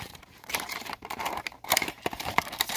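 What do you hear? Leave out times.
Toy packaging being handled and opened: crinkling and rustling with many small irregular clicks and knocks.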